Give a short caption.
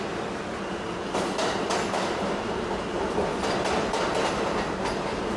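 New York City subway train running on the track, its wheels clacking over rail joints above a steady rumble.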